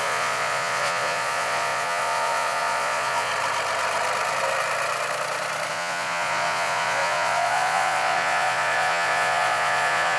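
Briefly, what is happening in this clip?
Tractor diesel engine running under load while a front-loader tractor pushes and packs chopped maize on a silage pile.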